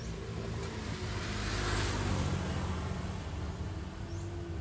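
Road traffic passing close by: a vehicle's engine and tyre noise swells to a peak about two seconds in and fades away, over a steady low hum.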